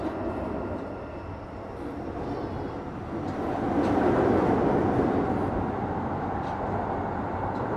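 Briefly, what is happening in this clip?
Keikyu 1000 series (1890 subseries) electric train running, heard from inside the car.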